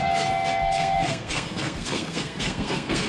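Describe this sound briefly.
Train whistle sounding a three-note chord in repeated blasts.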